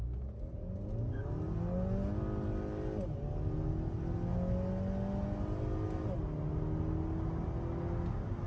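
Volkswagen Mk5 GLI's 2.0-litre turbocharged four-cylinder accelerating hard, heard from inside the cabin. The engine note climbs, drops at an upshift about three seconds in, climbs again, drops at a second upshift about six seconds in, then climbs once more.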